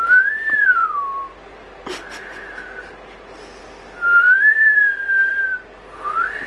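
French bulldog puppy whining through its nose: high, thin whistle-like cries that glide up and down, three long ones about a second or more each and a fainter short one between them.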